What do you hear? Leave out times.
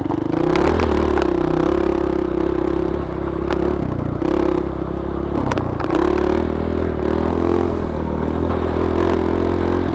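Trail bike engine running under changing throttle as it is ridden over rough ground, its pitch rising and falling.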